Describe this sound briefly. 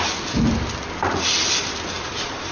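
Onion-stuffed paratha sizzling in oil on a flat tawa griddle, with a steel spoon scraping and clicking against the griddle as the oil is spread.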